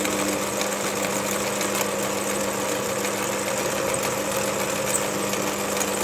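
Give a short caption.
Motor-driven meat grinder running empty through a belt and large pulley wheel, its auger turning in the metal housing. It switches on suddenly and runs with a steady hum, with a few faint clicks later on.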